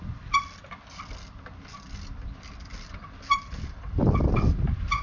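Trials bike brakes squeaking in about five short, high chirps as they are grabbed and released while the bike hops and balances on its rear wheel. Under them is a low rumble that grows louder about four seconds in.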